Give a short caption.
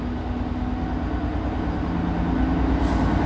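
Captrain Class 66 (BR 266) diesel locomotive, with its two-stroke V12 engine, running under power as it hauls a container freight train past.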